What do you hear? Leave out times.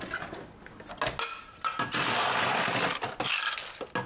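Food-prep clatter: tomato chunks and ice cubes clinking and knocking into a plastic blender jar and a metal bowl, many sharp knocks in quick succession.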